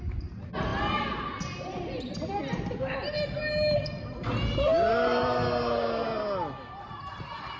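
A basketball being dribbled on a hardwood gym floor during a game, amid shouting voices, with one long drawn-out shout about four and a half seconds in.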